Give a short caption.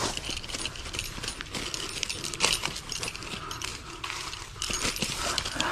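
Hand digging in leaf-littered soil: a digger scraping and crunching through dirt, dry leaves and twigs.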